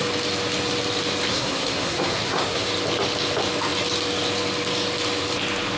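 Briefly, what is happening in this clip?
Chicken dumplings frying gently in a little oil in a non-stick pan on low heat: a soft, steady sizzle with fine crackles.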